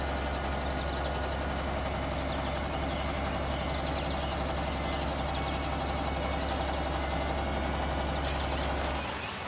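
Tractor engine running steadily with a deep low hum, fading out about eight and a half seconds in.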